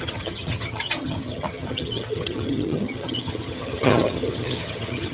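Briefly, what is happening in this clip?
Pigeon cooing: a long run of low, arching coos, one after another.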